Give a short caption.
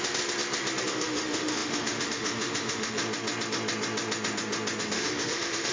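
1974 Yamaha DT360A's single-cylinder two-stroke engine being kick-started: two short kicks.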